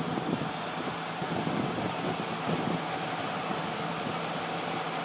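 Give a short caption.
A fire engine's pump running at a steady speed, a constant hum under a broad rushing hiss.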